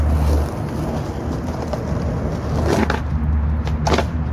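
Skateboard hitting and grinding a concrete curb edge during a backside 5-0 attempt: two short scraping clacks of wheels and truck on the curb, about two and a half and three and a half seconds in, over a steady low rumble.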